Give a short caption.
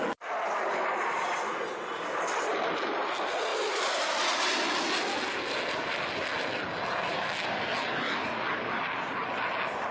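F-16 Fighting Falcon jet engine roaring loudly through a low flyby, with a sweeping, phasing swirl to the sound as the jet passes.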